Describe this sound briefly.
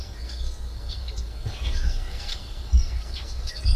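Small birds chirping in short, scattered calls over a steady low rumble.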